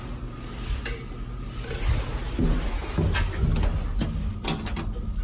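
Push buttons on an early Mitsubishi Elepet elevator car's operating panel clicking as they are pressed, with a quick run of sharp clicks about four and a half seconds in, over a steady low hum and a few soft knocks.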